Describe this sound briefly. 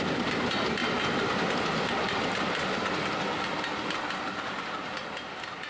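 A train running on rails, its wheels clicking over the rail joints.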